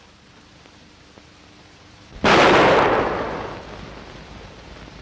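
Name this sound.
gunshot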